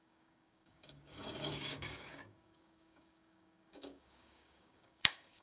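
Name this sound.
metal scrape, switch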